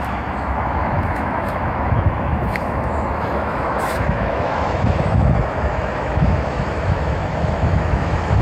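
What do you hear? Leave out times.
Steady outdoor background noise.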